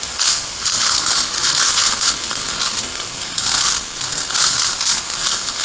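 Plastic 5x5x5 Rubik's cube (Professor's Cube) being turned by hand: quick clusters of clicking and clacking as its layers are twisted, with a pause of about two seconds in the middle.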